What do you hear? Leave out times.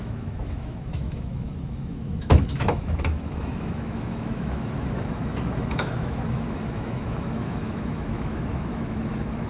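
Steady low hum of a stationary CAF Urbos tram.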